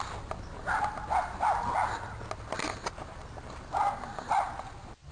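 Footsteps running over grass and leaf litter, with several short vocal bursts and a few sharp clicks, the loudest click nearly three seconds in.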